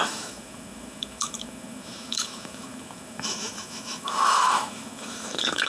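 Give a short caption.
Mouth sounds of sipping an energy drink from an aluminium can and tasting it: short sips and swallows, lip smacks and breaths between sips.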